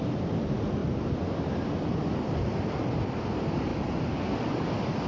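Ocean surf washing up the beach in a steady rush, with wind buffeting the microphone.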